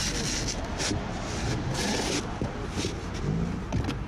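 Glass bottles scraping and rustling against corrugated cardboard dividers as they are slid up out of a bottle box, in a few short bursts with a couple of light knocks near the end, over steady low road-traffic rumble.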